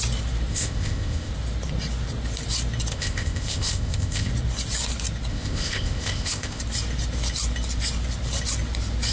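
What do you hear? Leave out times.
7 mm wooden knitting needles ticking against each other and rubbing through the yarn as a row of knit stitches is worked: a faint, irregular run of small clicks.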